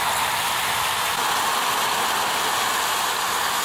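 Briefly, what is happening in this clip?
Ocean surf breaking and washing on a rocky shore.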